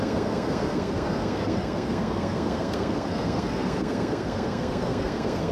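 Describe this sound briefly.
Mountain stream rushing over rocks.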